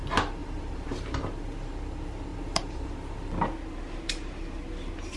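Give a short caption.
About seven light, irregularly spaced clicks and taps of kitchenware being handled on a counter: a ceramic bowl, a spatula and bottles. Under them runs a faint, steady hum.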